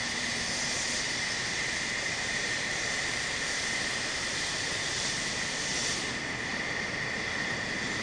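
Distant narrow-gauge steam locomotive letting off steam: a faint steady hiss that thins out about six seconds in, over a constant high-pitched whine.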